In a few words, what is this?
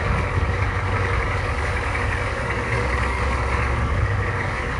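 diesel engine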